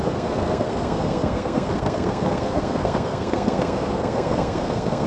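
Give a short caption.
Falcon bass boat running at speed: a steady rush of wind buffeting the microphone and water along the hull, with no distinct engine note standing out.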